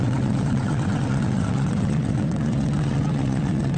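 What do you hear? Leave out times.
Packard-Bentley's 42-litre Packard 4M-2500 V-12 aero engine idling, loud and steady.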